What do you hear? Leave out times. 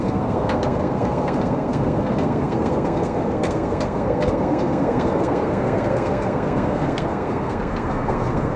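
Wood fire burning in a fireplace: a steady low rush of flames with scattered small crackles and pops from the burning logs.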